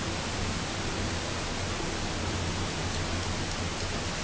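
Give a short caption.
Steady hiss with a faint low hum and no distinct events: the recording's background noise, room tone picked up by the camera's microphone.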